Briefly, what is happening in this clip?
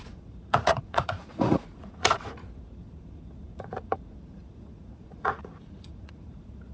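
Hard plastic ink-supply cartridges being handled, clicked together and set down on a workbench.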